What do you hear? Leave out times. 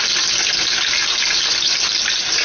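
Firm tofu sticks frying in a deep layer of hot oil in a stainless steel pan, giving a steady sizzle with fine crackles.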